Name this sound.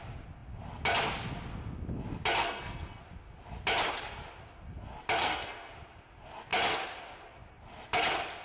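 pile driver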